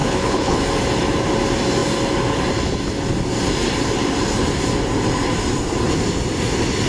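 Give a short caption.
Airbus A330's Rolls-Royce Trent 700 turbofans running at taxi thrust as the airliner rolls slowly past: a steady jet whine over a low rumble.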